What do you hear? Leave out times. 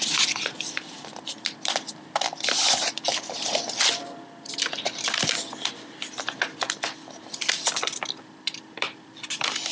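A sheet of origami paper being folded and creased by hand: on-and-off crinkling and rustling, with many short clicks as the folds are pressed down.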